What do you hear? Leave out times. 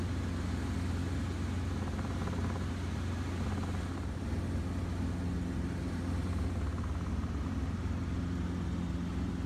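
Robinson R22 helicopter in cruise flight, heard from inside the cabin: the steady low drone of its four-cylinder Lycoming piston engine and rotor.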